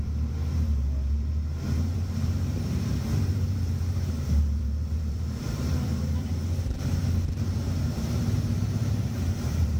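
Scania N94UB bus's five-cylinder diesel under kickdown, heard from inside the bus: the automatic gearbox has dropped a gear at full throttle and the engine pulls hard and loud as the bus accelerates. The note changes a few times along the way.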